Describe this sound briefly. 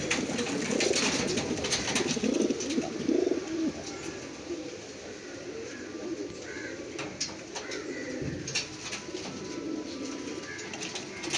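A group of white Modena pigeons cooing over and over, the low calls overlapping, with scattered sharp clicks.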